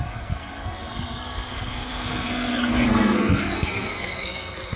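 RC model P-47 flying past low, its onboard Mr RC Sound 4.1 system playing a simulated aircraft engine sound through transducers, along with the model's propeller. The sound swells to its loudest about three seconds in, then drops in pitch and fades as the plane passes.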